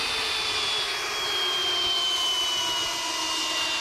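Flex cordless hammer drill on speed one driving a 10-inch lag screw into a wooden log, its motor running steadily under load with a high whine that slowly sinks in pitch as it bogs.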